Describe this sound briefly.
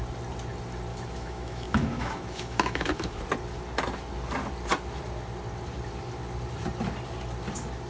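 Hot water pouring from a thermos pot into an instant cup noodle.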